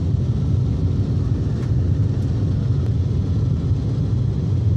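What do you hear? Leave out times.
Jet airliner's engines at takeoff power heard inside the passenger cabin: a steady, loud low rumble.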